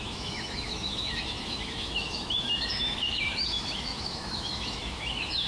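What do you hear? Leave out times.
Ambient insect chorus.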